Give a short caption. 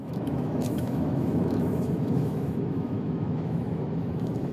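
Hand tools working on a cast-iron jigsaw housing: light metal clinks and scraping over a steady background rumble, which breaks off abruptly several times.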